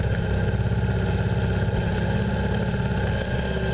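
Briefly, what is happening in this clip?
BMW R 1150 GS's boxer-twin engine running as the motorcycle rides at low speed, heard close up from the camera mounted by the engine and footpeg.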